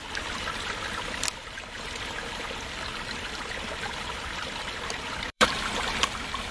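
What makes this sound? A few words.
running water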